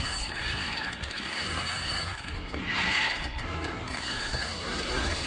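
Fishing reel ratcheting and whirring as a hooked carp is played in, with a brief louder rush of noise about halfway through.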